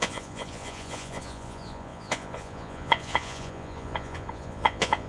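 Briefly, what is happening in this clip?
Cleaver slicing galangal and turmeric on a thick round wooden chopping block: sharp, irregular knocks of the blade striking the wood.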